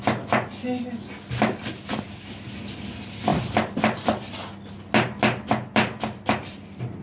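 Kitchen knife chopping green onions on a wooden cutting board: a run of quick knocks, about three a second, thinning out briefly in the middle before picking up again.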